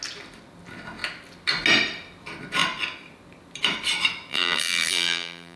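Metal knife and fork clinking and scraping while cutting a steamed dumpling. Several short clinks, the loudest about one and a half seconds in and a close run of them about four and a half seconds in.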